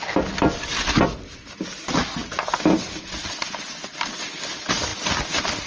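Thin polythene bag crinkling and rustling as it is pulled off a plastic electric-kettle base, with a few sharp knocks in the first second or so.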